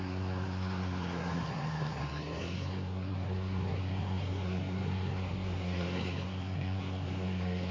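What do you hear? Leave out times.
Oliver 1855 tractor's six-cylinder turbo diesel running steadily at working speed.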